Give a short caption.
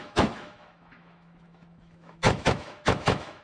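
9mm Glock 19 pistol firing in a fast competition string.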